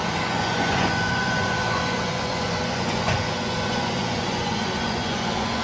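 Neato D6 robot vacuum running: a steady whir from its suction fan and brush, with a thin high whine and a low hum, and a faint knock about three seconds in.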